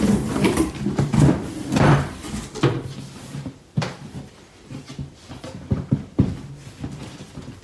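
Cardboard boxes being handled: a shoe box slid out of a shipping carton, turned over and its lid opened, with scraping, rustling and irregular knocks, the loudest knock about two seconds in.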